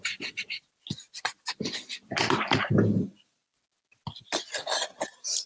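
Red cardstock handled on a craft desk: scattered light rustles, taps and scrapes of paper, with a louder scraping cluster about two seconds in and a brief pause after it.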